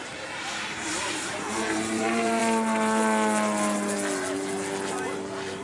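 Radio-controlled Extra 330SC aerobatic model plane's engine and propeller making a fly-by pass: the engine note swells, is loudest in the middle, and drops in pitch as the plane goes past.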